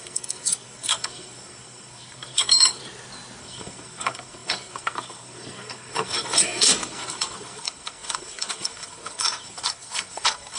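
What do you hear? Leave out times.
Small metal clicks and clinks of a steel bolt and washer being worked by hand through a motorcycle crash-bar bracket and engine mount.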